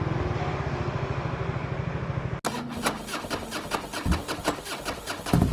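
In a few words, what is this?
scooter engine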